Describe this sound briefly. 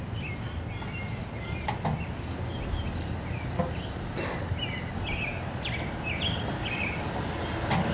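Outdoor ambience of birds chirping and twittering over a low steady rumble, with a few sharp clicks.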